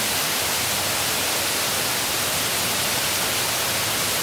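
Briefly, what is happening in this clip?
Steady rushing of a river, an even hiss with no change throughout.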